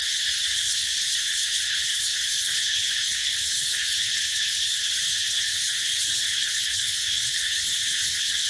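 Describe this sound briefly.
A steady, high-pitched insect chorus: a constant shrill drone that never pauses or changes.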